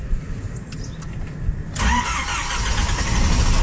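Small car's petrol engine turned over by the starter about two seconds in, catching and running. It is hard starting at high altitude in the cold morning, and soon afterwards it fires and dies again.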